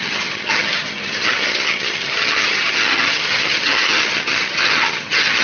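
Irregular rustling, scraping and scuffing from hands handling parts and fittings, with a faint steady hum underneath.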